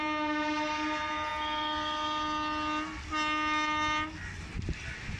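Indian Railways AC electric locomotive horn sounding as the train nears the station: one long steady blast, then after a short break a second blast of about a second. A low rumble lies beneath.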